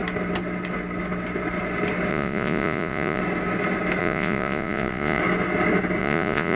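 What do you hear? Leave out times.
PYE 39HC valve shortwave receiver's speaker putting out static with steady whistling tones, a low hum and frequent sharp crackles.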